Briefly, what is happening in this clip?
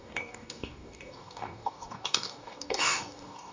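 Close-miked mouth sounds of someone finishing a meal: lip smacks, sucking on curry-coated fingers and sips from a drinking glass, as scattered clicks and short wet bursts with a few light clinks.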